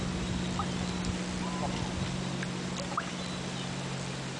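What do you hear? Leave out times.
Outdoor shoreline ambience: a steady low hum under a few short, distant bird chirps.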